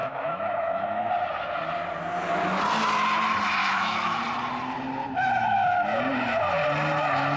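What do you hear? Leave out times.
Drift cars sliding through a course: engines revving hard and easing off in repeated rises and falls, with tyres screeching through the slides.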